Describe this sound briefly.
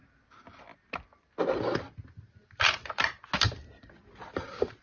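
Thin plastic packaging bag crinkling and rustling as it is handled, with a few sharp clicks and knocks from a clear plastic tray being lifted out of a cardboard box.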